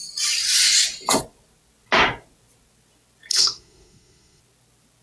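Handling noises as papers are sorted on a table: a short rustle, then three short knocks or taps over the next few seconds.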